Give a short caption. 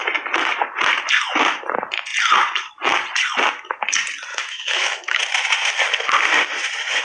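Frozen mixed-berry ice chunks coated in matcha and milk powder crunching as they are bitten and chewed.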